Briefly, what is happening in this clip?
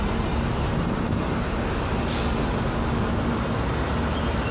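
Road traffic.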